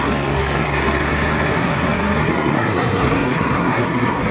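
Alvis CVR(T) light tracked armoured vehicle driving at speed, its engine running steadily under load. The engine note changes about two and a half seconds in.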